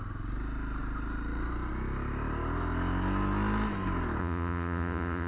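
Honda CRF250L single-cylinder engine running as the motorcycle rides along, its pitch climbing from about two seconds in and falling back just before four seconds, then holding steady.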